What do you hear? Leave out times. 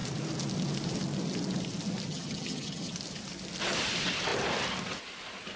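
Steady rain with thunder.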